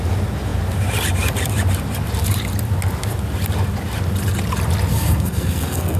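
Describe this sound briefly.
Steady low hum of a boat's idling outboard motor, with wind noise and scattered small clicks and rattles of rod and baitcasting reel as a fish is reeled up to the boat.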